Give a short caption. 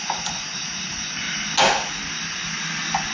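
Metal clicks of a snap ring being fitted with snap-ring pliers onto the spindle above a Makita angle grinder's new bevel gear.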